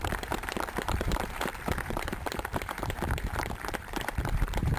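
A small group of people applauding, with dense, irregular hand claps.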